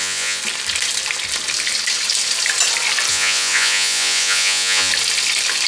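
Eggs frying in hot extra virgin olive oil in a frying pan: a steady sizzle dotted with small crackles and pops.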